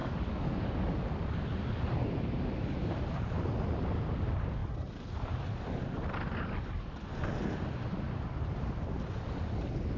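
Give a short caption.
Rushing wind buffeting an action camera's microphone as the skier runs downhill at about 25 mph. Several times the hiss of skis scraping over packed, groomed snow surges briefly louder.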